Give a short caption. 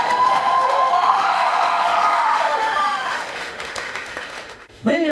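Audience applauding.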